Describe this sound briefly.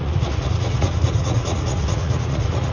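Fine 600-grit sandpaper rubbed back and forth by hand on the edge of an acrylic amulet frame: a steady scratchy hiss in repeated strokes, over a low steady hum.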